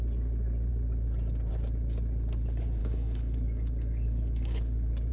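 Steady low rumble of a car idling, heard inside the cabin, with a few faint clicks and rustles of things being handled.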